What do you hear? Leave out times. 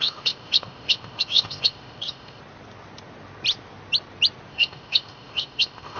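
Newly hatched chicken chicks peeping.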